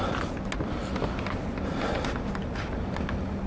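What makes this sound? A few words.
breathing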